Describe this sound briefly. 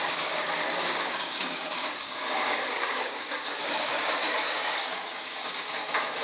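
Small homemade wheeled robot driving about: its geared drive motors whirring steadily, with scattered small clicks and rattles.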